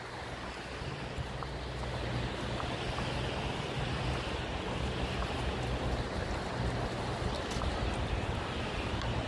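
Steady outdoor wash of wind and shallow water, with a low steady hum underneath and a few faint clicks.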